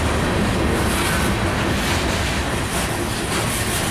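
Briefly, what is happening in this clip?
Freight train of covered hopper cars rolling slowly past at about 10 mph for a speed restriction.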